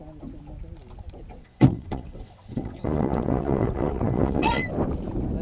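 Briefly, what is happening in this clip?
Wind on the microphone and water against a small fishing boat.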